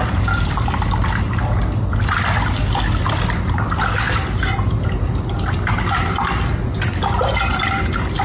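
Soapy water splashing and dripping in irregular bursts as an old frying pan is scrubbed by hand with homemade bar soap.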